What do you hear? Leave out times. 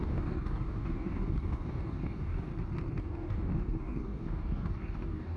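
Steady running noise of a 45 mm gauge garden-railway train heard from a camera riding on the train: wheels rumbling over the track with a steady hum, starting suddenly at the outset.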